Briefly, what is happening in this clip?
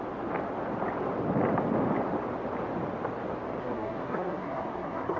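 Several horses galloping: a steady rumble of hoofbeats with scattered sharper clops.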